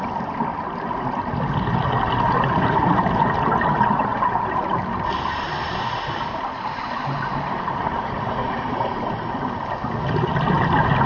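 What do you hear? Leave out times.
Muffled underwater sound of a scuba diver breathing through a regulator.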